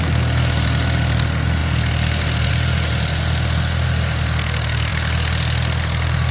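Farm tractor engine running steadily with a low, even hum while towing a leveller board across ploughed soil.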